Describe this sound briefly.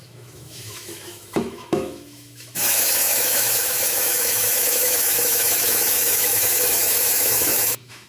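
Kitchen tap running into a stainless steel pot, with irregular splashing and the pot knocking as it is rinsed and handled.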